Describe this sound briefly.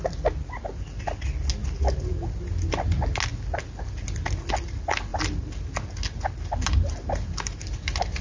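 Irregular sharp taps and clicks of Natal spurfowl beaks pecking seed from a plastic container, quiet overall.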